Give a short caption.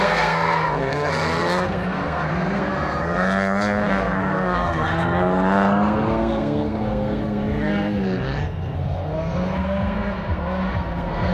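Drift cars' engines revving up and down again and again as the cars slide sideways through turns, with tyre squeal, growing louder as the cars come closer.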